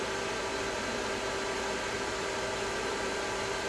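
Steady background hiss with a faint, even hum; no distinct events.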